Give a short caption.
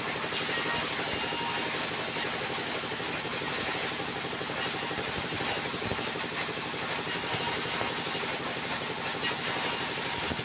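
Sawmill band saw resawing thin boards, driven by a diesel engine running steadily underneath.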